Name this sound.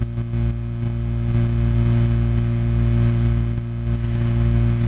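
drone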